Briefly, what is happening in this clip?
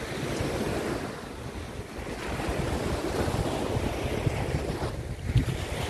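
Waves breaking and washing up a sandy beach, with wind buffeting the microphone.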